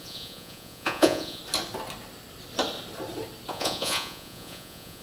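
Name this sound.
metal tools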